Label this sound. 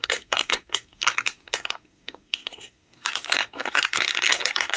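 snack packaging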